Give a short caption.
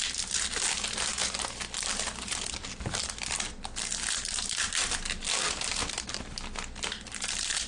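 Foil trading-card pack wrappers being torn open and crinkled while cards are handled and shuffled.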